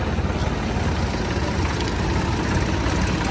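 Diesel farm tractor engines running at low revs close by, a steady low throb.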